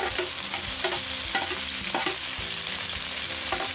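Tatsoi greens sizzling in hot oil in a wok, with repeated scrapes and knocks of a metal wok ladle against the pan at irregular intervals as they are stir-fried.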